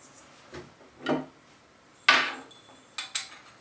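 Handling noise from a security camera's mounting base and wall plate being fitted together: a few knocks and clicks, the loudest a sharp clack just over two seconds in.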